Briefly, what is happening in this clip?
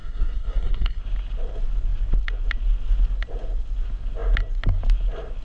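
Wind buffeting a helmet-mounted camera's microphone as a downhill mountain bike rolls fast down a dirt singletrack, with frequent sharp clicks and rattles from the bike over bumps.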